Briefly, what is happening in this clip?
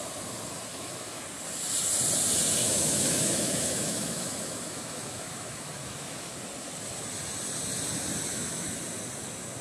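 Small ocean waves breaking and washing up a sandy beach.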